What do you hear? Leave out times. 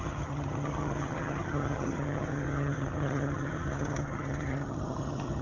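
Dirt bike engine under a rider, the revs climbing and dropping again several times as the throttle is worked, over a steady rushing noise.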